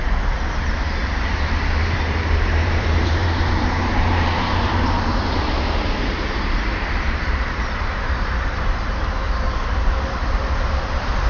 Van Stolkpark en Scheveningse Bosjes, Scheveningen, Nederland - "Ver-Hüell bank"
I was standing in front of the "Ver-Hüell bank" in my lunchbreak and recorded the distant traffic and birds.
Scheveningen, The Netherlands, 12 June 2012